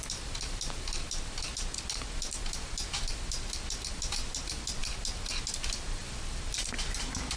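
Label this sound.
computer mouse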